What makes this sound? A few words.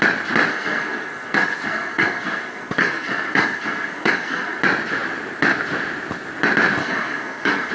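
fireworks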